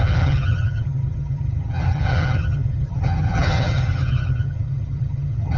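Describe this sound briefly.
1972 Dodge van engine on a cold start after sitting unused.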